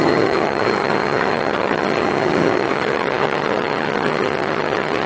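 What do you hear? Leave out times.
Electric motor and propeller of a foam RC plane in flight, heard from the camera on board: a steady drone whose pitch wavers up and down.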